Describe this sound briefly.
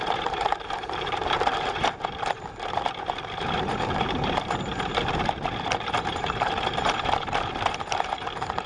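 Cargo bike rolling over a gravel track: steady tyre rumble and rattling of the frame and cargo box, with a steady mechanical hum underneath.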